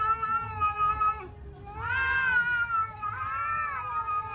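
Cats facing off and yowling: three long, drawn-out, wavering calls with short breaks between them, the threatening caterwaul of a cat standoff.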